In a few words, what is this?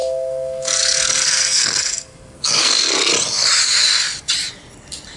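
doorbell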